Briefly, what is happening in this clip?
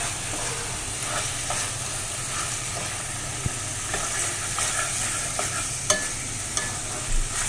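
Cooked macaroni being stirred into a sizzling tomato and chilli sauce in a pan with a wooden spatula.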